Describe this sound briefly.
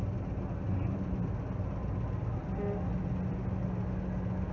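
Old cars' engines running at low speed as the cars drive slowly past one after another, with a steady low hum throughout.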